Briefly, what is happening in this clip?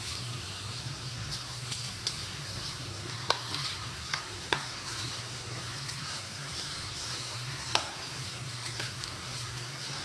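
A metal spoon stirring and mashing raw minced beef with egg and breadcrumbs in a plastic bowl: a steady wet, crackling mixing noise with a few sharp clicks, over a steady low hum.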